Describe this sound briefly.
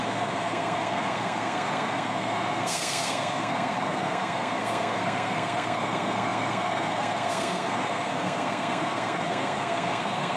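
Rear-mounted Detroit Diesel Series 60 EGR inline-six of an MCI D4500 coach, idling steadily.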